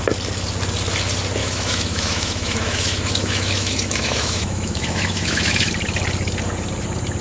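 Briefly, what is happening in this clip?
Insects chirring in one steady high note over a low hum.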